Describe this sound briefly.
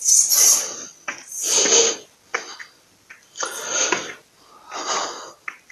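A person breathing heavily close to the microphone.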